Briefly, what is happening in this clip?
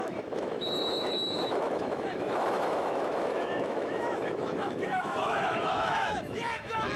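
Ambient sound from a lacrosse field during a stoppage: a steady murmur of many distant voices from players, benches and spectators.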